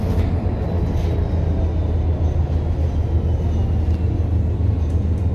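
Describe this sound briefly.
Inside a moving city bus: steady low rumble of the engine and tyres on the road.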